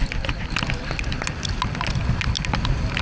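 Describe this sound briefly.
Steady low rumble of wind and a boat moving on a choppy sea.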